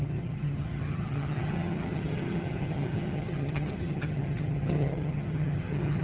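Low, steady engine hum that slowly grows louder, with a few short light clicks and taps over it.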